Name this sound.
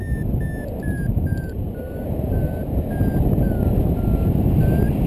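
variometer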